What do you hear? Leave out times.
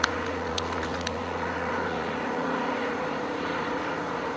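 Steady drone of a powered ultralight trike's engine and propeller flying overhead.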